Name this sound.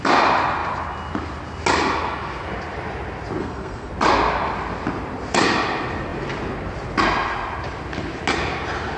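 tennis ball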